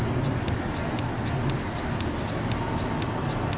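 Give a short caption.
Yokohama Seaside Line rubber-tyred automated guideway train running along its concrete guideway, heard from inside the front car: a steady low rumble with frequent light clicks.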